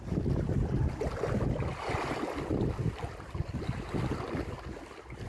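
Wind buffeting the microphone in uneven gusts, over the hiss of sea waves washing on the shore, which swells about two seconds in.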